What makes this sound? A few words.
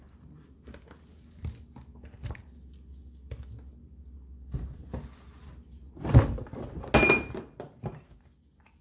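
knocks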